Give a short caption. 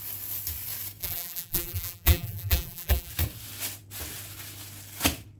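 Plastic cling film being pulled, torn and crinkled.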